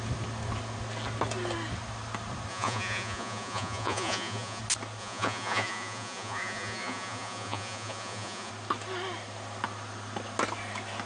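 A tennis ball being struck by rackets and bouncing during a rally: a series of sharp, hard pops, several spaced about a second and a half apart, over a steady low hum.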